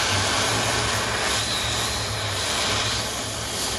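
Oxy-acetylene cutting torch burning through steel plate: a steady hissing roar from the flame and the cutting-oxygen jet.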